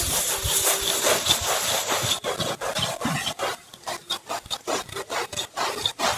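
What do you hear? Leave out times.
Small hand brush scrubbing a rubber camper roof with soapy water.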